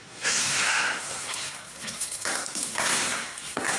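Metal shackle chains rattling, with a few sharp separate clinks.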